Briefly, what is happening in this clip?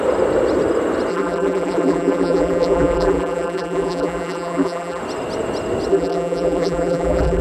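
Boeing 747-8 on final approach, its four GEnx engines a steady distant rushing rumble.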